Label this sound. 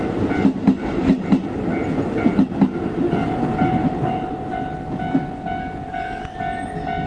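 train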